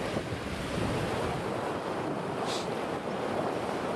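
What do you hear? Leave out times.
Wind buffeting the microphone over the steady wash of waves on the water: an even, unpitched rush with no distinct engine note.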